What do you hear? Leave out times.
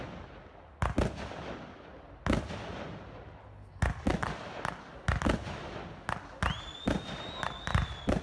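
Aerial fireworks display: a rapid string of shell bursts and bangs with crackle.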